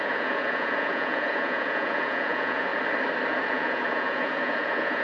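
CB base station receiver on FM, the Murphy 1500, putting out a steady hiss of open-channel static with no station coming through.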